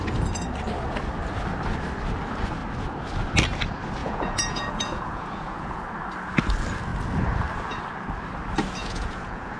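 Steady rumble of road traffic on a bridge, with a few brief knocks and rattles as a drop net and its rope are handled.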